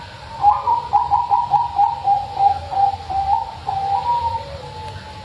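Zebra dove (perkutut) cooing: a rapid run of short coos, about three a second, lasting some four seconds and ending in a longer drawn-out note.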